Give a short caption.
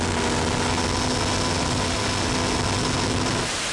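Electric motor and propeller of an FPV model plane, heard over the analog video link's audio channel under heavy static hiss.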